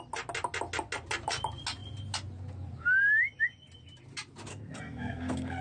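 White-rumped shama calling: a rising whistle, then a quick run of sharp clicking chatter for about two seconds, then a loud rising whistle about three seconds in. Near the end a rooster starts crowing in the background.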